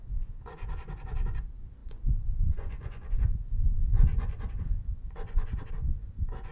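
A scratch-off lottery ticket being scratched with a scratch coin: a series of short scraping strokes, a little faster than one a second, each with a faint squeak.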